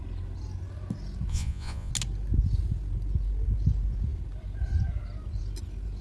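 Small clicks and taps of hands handling copper antenna wire, a metal splitter and pliers, with one sharp click a little over one and a half seconds in. Birds chirp faintly in the background over a low rumble.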